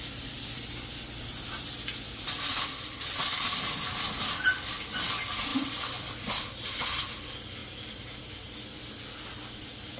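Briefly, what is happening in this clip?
Steady hiss of pots cooking on a gas stove.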